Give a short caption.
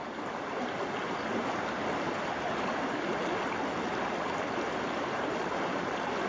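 Shallow mountain creek flowing over rocks.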